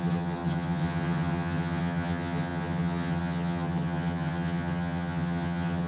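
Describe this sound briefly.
A motor vehicle's engine running at a steady speed while travelling: an unbroken low hum that holds the same pitch throughout.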